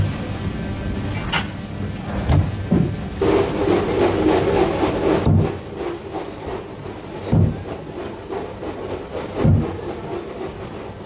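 Heavy cleaver chopping through stingray wing and striking a thick wooden chopping block: a run of sharp chops, the three loudest about two seconds apart in the second half.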